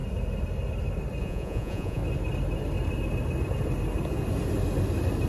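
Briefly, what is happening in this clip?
Diesel locomotive with its train approaching on the rails.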